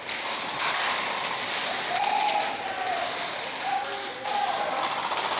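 Airsoft fire in an indoor plywood arena: a sharp crack about a second in, then a run of clicks and taps of guns firing and BBs striking the wooden walls, with players shouting over it twice.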